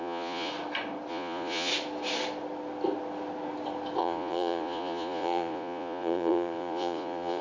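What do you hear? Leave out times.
Irregular small clicks and short scrapes of a screwdriver and fingers working on a concealed shower valve body with red and blue caps, set in a tiled wall.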